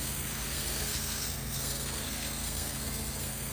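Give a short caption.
Pressure washer wand spraying a high-pressure jet of water onto brick steps: a steady hiss of spray with a steady low machine hum underneath.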